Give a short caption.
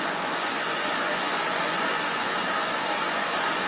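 Schellinger pellet mole suction head running in a wood pellet store: a steady, loud rushing hiss of suction air as pellets are drawn into its hose.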